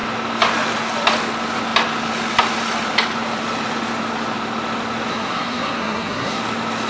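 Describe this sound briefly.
A fire truck's diesel engine running steadily at the fireground, a low hum.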